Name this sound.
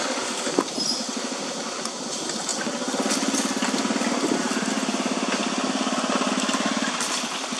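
engine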